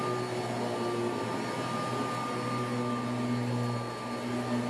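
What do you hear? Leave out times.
1981 Kirby Heritage 1 upright vacuum cleaner running on carpet as it is pushed back and forth: a steady high whine over a loud rushing noise.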